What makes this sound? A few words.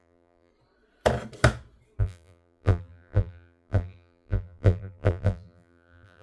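stamp block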